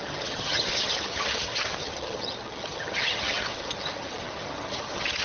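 Rustling and scuffing of a quilted cloth cover as it is handled and pulled off a plastic cloche over a tomato plant. It comes in a few short bursts, with a sharp click about one and a half seconds in.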